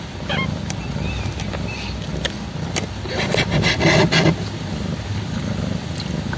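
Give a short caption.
Mother cat purring steadily while nursing her twelve-day-old kittens.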